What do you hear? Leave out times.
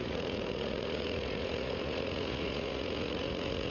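Racing kart engines running at high, fairly steady revs, heard from a camera mounted on the kart so its own engine is loudest.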